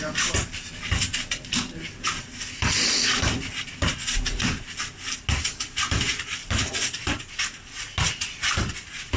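Football passed back and forth with the inside of the foot: a regular run of short thuds as the ball is received and played back, about one and a half a second.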